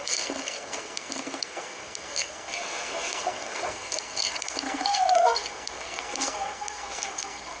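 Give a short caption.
Hen clucking softly in short, scattered calls just after laying an egg, over a light rustle of nest straw.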